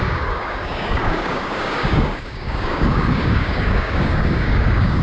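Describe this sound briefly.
Skis scraping and carving over firm, crusty spring snow, mixed with wind rushing over the camera microphone.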